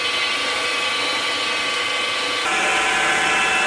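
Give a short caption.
A milling machine's end mill cuts the edge of a 5005 aluminium plate held in a vise.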